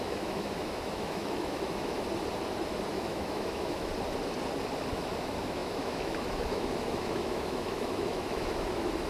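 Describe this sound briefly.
Small mountain stream running over rocks into a pool.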